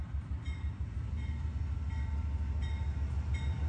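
GE Genesis diesel locomotive pulling out, its engine running with a deep, pulsing rumble that slowly grows louder. A bell dings steadily over it, about two and a half times a second.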